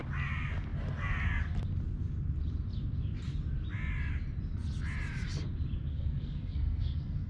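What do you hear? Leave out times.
A crow cawing.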